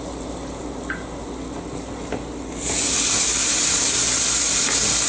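Ground lamb sizzling on a George Foreman grill once the lid presses down on it. The sizzle starts suddenly about three seconds in and then holds as a steady high hiss, after a few faint ticks.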